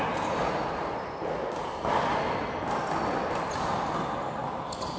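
A small rubber handball smacking against the wall and floor several times during a rally, over a steady noisy hubbub in a large hall.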